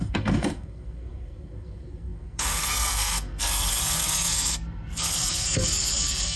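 Hand-held spray bottle misting frozen gyoza in an air fryer basket: three long sprays, each a steady hiss of about a second, starting about two and a half seconds in. A knock comes about half a second in, and a short click near the end.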